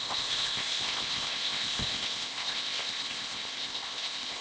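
Pieces of katla fish frying in hot oil in a large steel karai, making a steady, even sizzle.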